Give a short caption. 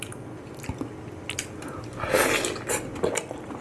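Close-miked mukbang eating sounds: chewing of boiled pork, with wet squishing and clicks as pork is dipped into a fish-sauce-and-calamansi dip and mixed into rice by hand.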